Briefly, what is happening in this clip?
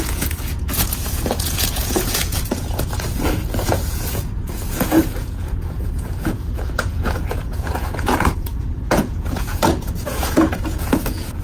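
Clear plastic shrink wrap crinkling and tearing as it is peeled off a cardboard box, in scattered sharp crackles and clicks.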